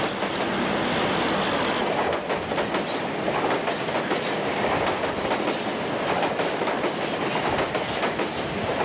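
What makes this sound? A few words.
freight train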